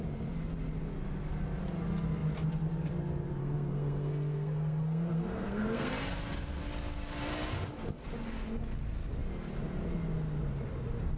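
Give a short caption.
Onboard sound of a Volvo 850R's turbocharged five-cylinder engine pulling on track, its pitch rising and falling with speed.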